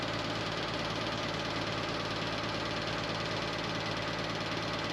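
Freightliner M2 diesel engine idling steadily.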